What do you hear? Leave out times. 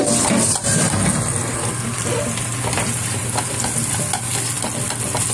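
Food frying in hot oil in a pan, a steady sizzling hiss with many small pops.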